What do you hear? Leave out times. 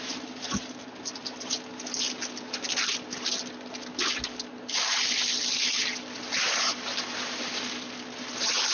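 Plastic bags and packaging being handled: irregular bursts of rustling with short pauses between.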